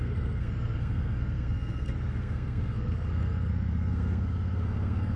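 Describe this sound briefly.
Harley-Davidson Breakout's V-twin engine running steadily as the motorcycle is ridden along.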